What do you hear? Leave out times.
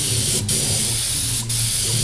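Small airbrush spraying StewMac lacquer melt, a butyl cellulose solvent, over an old lacquer finish to soften it so that new lacquer will bond.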